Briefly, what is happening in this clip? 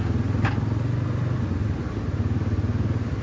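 A vehicle's engine running at a steady pace while on the move: a low, even drone with a fast pulsing to it.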